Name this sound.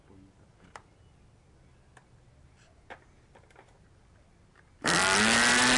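RC car engine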